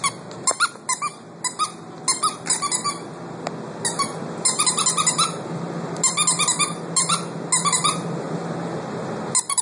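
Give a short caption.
Rapid high-pitched squeaks in short bursts of several at a time, repeating over and over.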